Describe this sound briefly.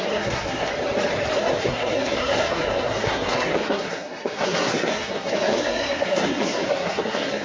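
SuperVia Série 500 electric multiple unit running at speed, heard from a window of the car: wheels rolling on the rails with scattered clicks over rail joints and a steady mid-pitched hum beneath.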